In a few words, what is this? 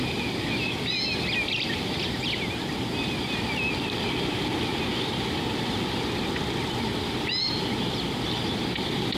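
bird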